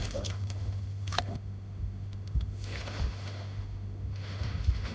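Water splashing as a small snapper thrashes at the surface on the line, in sharp bursts over the first second and a half. After that, water sloshing gently, with a steady low hum underneath.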